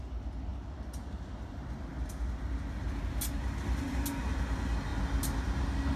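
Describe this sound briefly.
Several BNSF GE diesel-electric locomotives at the head of an intermodal freight train passing close by, their engines' low rumble growing louder as they approach and go past.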